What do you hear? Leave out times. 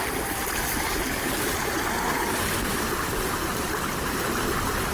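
Steady rush of a fast-flowing river.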